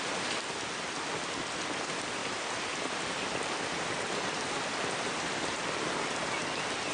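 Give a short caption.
Steady heavy rain falling on wet paved ground and puddles.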